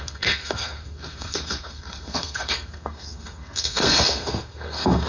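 Wrapping on a rolled towel being torn and crinkled open by hand: scattered rustles, with louder tearing about four and five seconds in.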